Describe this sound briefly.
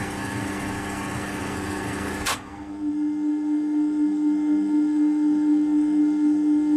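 1942 Siemens elevator machinery and controls.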